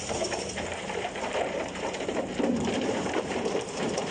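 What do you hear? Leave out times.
Broken concrete chunks pouring out of a rotating transit mixer drum and clattering down the steel chute onto a pile, a continuous rattle.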